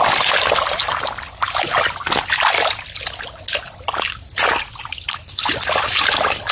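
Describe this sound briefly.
Legs and hands moving through shallow muddy water and mud, sloshing and squelching in irregular bursts with short pauses between.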